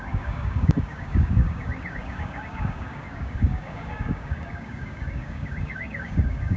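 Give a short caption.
A car alarm warbling rapidly, over repeated low thuds and rumbles.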